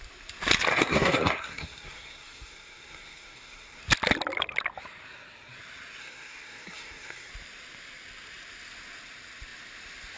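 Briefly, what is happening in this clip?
Water rushing down a water slide under a rider, heard from a head-mounted action camera, with several loud splashes of water breaking over the camera and a final plunge into the splash pool.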